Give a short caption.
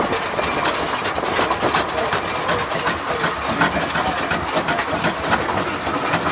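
Narrow-gauge steam train running, heard from the carriage behind the locomotive: a steady rattle with many quick clicks from the wheels and coach, along with steam hiss.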